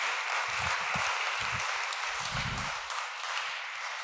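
Audience applauding: a dense, steady patter of many hands clapping, tapering off near the end.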